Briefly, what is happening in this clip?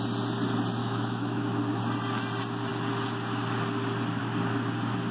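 Tigercat 720E wheeled feller buncher's diesel engine running steadily as the machine drives through the cut pine.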